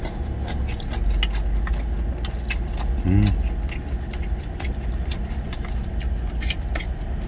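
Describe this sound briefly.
Eating sounds: a spoon clicking and scraping against a stainless-steel bowl and chewing, as many small scattered clinks, over a steady low rumble.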